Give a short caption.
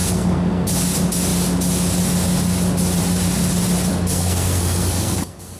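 Gravity-feed paint spray gun atomising paint onto a motorcycle fuel tank.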